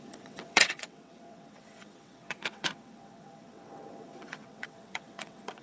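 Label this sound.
cassette recorder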